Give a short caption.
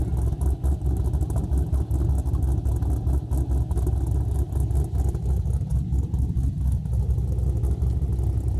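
Holden VE Commodore's 6.0-litre L98 V8 with an aftermarket Oztrack camshaft, heard at the dual exhaust tips, idling with a lumpy, uneven beat.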